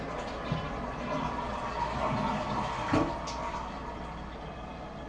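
Toilet flushing, water rushing out of the tank, and the ballcock fill valve running to refill it, with a short knock about three seconds in; the rush eases after about four seconds. This is a test flush after the float arm was bent down to lower the shut-off level.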